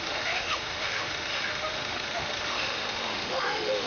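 Fire truck engine idling steadily, with faint children's voices and chatter over it.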